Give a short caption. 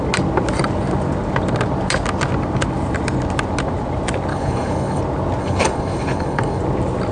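A tit pecking at peanuts in a wire-mesh feeder.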